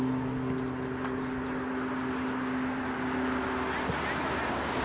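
A steady, low engine hum that stops about four seconds in, over a background of outdoor noise.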